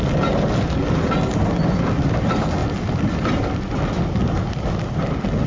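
Diesel railway engine running steadily close by, a loud even noise heaviest in the low end.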